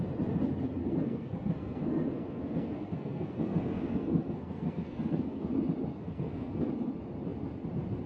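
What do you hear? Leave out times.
Freight train of container wagons hauled by an EF210 electric locomotive running through a station at speed: a steady, loud rumble of wheels on rail with repeated clatter over the rail joints.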